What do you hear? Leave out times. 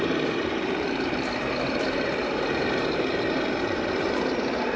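Simulated diesel truck engine from an RC scale Scania truck's sound module, running steadily.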